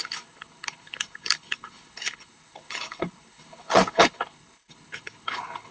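Clear plastic packaging crinkling and clicking as it is handled. About four seconds in come two sharp knocks, a quarter second apart, as the plastic tray of miniatures is set down on the desk mat.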